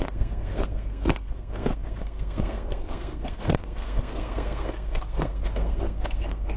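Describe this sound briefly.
Refrozen shaved ice being bitten and chewed, a dense run of crisp crunches and crackles.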